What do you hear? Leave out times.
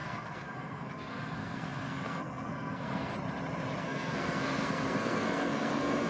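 Massey Ferguson S8740 tractor towing a square baler approaches along a road, its engine growing steadily louder as it nears.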